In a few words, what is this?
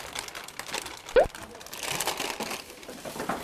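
plastic bag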